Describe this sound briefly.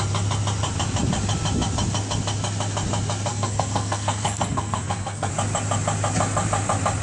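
Small crawler bulldozer's diesel engine running steadily with a rapid, even clatter over a low hum.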